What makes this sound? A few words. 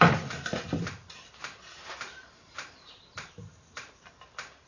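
wooden boards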